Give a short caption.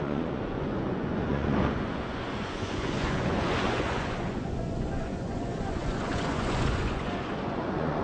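Ocean surf washing onto the beach, with wind rumbling on the microphone; the wash swells and eases a few times.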